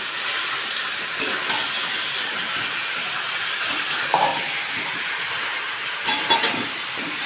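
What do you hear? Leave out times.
Chicken and potato pieces sizzling in hot oil in a metal kadai, stirred with a metal spatula that now and then scrapes and knocks against the pan.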